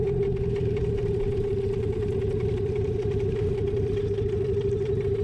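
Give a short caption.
Hidea 9.9 outboard motor idling steadily just after being started for the first time, a constant even hum with no change in speed.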